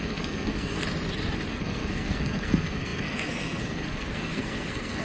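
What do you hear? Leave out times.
Mahindra tractor's diesel engine pulling a loaded sugarcane trailer over rough ground, a steady low rumble heard from a distance.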